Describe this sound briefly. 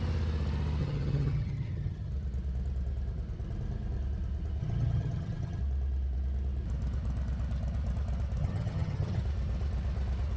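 Harley-Davidson Low Rider ST's Milwaukee-Eight 117 V-twin running on a short ride.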